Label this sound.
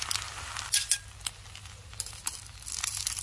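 frying food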